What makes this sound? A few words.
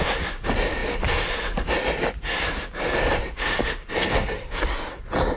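breathing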